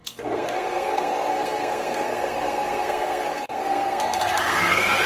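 Stand mixer motor running with its paddle beating butter and sugar, a steady hum. About four and a half seconds in, the pitch rises to a higher whine as the mixer is turned up toward its highest speed.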